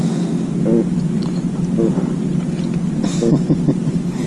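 Catfish croaking as it is held in a rag: short low croaks, then three loud quick pulses about three and a half seconds in.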